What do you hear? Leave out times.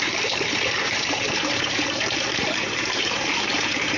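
Water trickling and splashing steadily into a small fish pond, with a few faint clicks.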